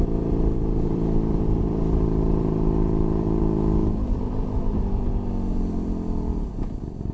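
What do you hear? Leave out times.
BMW R nineT Pure's boxer twin running through a Competition Werkes slip-on exhaust with a 1.5-inch dB killer, heard on board at steady cruising revs.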